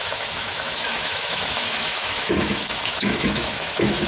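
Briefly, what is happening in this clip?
Hot oil sizzling as a batter-coated bok phul (hummingbird-tree flower) fritter deep-fries in a kadai.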